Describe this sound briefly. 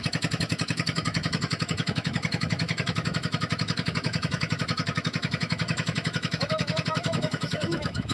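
Engine of a small wooden fishing boat running steadily under way.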